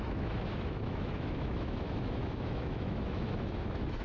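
Wind rush buffeting the microphone on a motorcycle moving at speed, with the low rumble of the Royal Enfield Himalayan under it. The sound is steady and loud.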